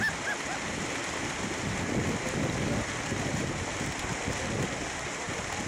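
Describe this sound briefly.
Dense, continuous splashing of a mass of fish leaping and thrashing at the surface inside a raised fishing net.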